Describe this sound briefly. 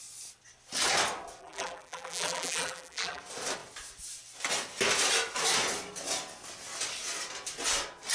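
Aerosol spray-paint can hissing in a series of short bursts, spraying yellow paint along the edges of a new steel floor pan laid in the car floor to mark its outline.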